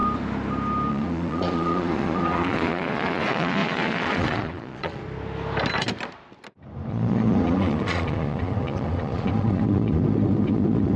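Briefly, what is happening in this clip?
A forklift's reversing alarm beeping steadily, joined by a loud rushing hiss that dies away. After a cut, a tractor-trailer's diesel engine running steadily under way, heard from inside the cab.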